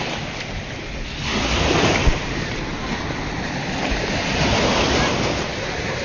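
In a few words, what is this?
sea waves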